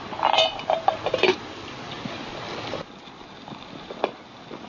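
Small metal pot clinking and knocking as it is handled and set down on a bed of coals, with several clinks in the first second and a half and one more knock about four seconds in, over a steady hiss.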